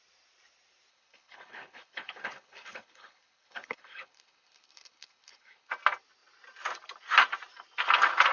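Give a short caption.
Irregular wooden knocking and clattering as boards and wooden strips are handled and set down.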